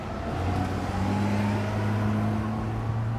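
A motor vehicle's engine running close by with a steady low hum. It grows louder about half a second in and eases off near the end.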